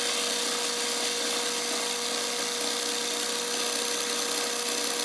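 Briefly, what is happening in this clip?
Sherline milling machine running, its spindle motor giving a steady whine.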